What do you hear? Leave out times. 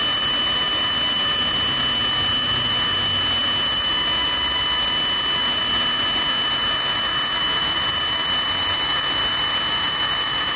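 Military helicopter on the ground with its turbine engines running: a steady high-pitched whine over a constant rush of engine noise.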